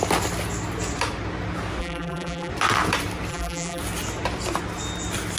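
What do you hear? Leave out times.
Paper and tissue wrapping rustling, with light clicks and taps, as hands rummage through the contents of a metal tin box.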